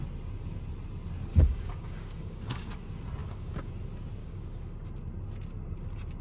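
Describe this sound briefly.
Ryko Radius HT touchless car wash applying pre-soak foam, heard from inside the car: a steady low rumble.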